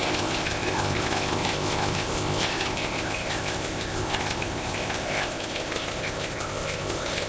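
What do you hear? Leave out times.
Diesel locomotive engine running steadily under load, heard from aboard the train it hauls, together with wheel-and-rail running noise. The engine belongs to the heritage pair Class 33 33012 and Class 69 69005.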